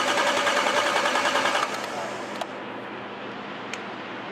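Starter cranking the Dodge Dakota's engine in an even, pulsing rhythm for about two seconds, then stopping without the engine catching. The injectors are getting no fuel signal through the wiring left from an LPG conversion, so the engine cranks but will not start. A faint click or two follows.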